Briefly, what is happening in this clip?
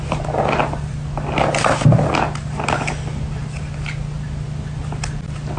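Cat batting at a Catit plastic ball-track toy.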